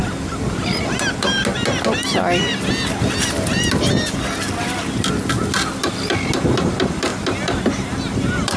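Gulls calling in a run of short, arched notes, several a second, starting about a second in, over wind rumbling on the microphone.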